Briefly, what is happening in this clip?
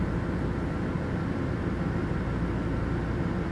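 Steady idling drone of stationary trains, chiefly the diesel engines of a DR3000 diesel multiple unit.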